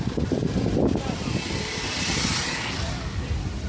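A small motorbike passing close by, its noise swelling and fading about two seconds in, over steady low wind rumble on the microphone of a moving bicycle.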